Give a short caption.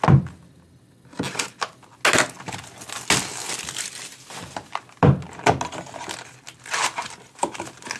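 Foil wrapper of an Upper Deck Artifacts hockey card pack being torn open and crinkled in repeated bursts.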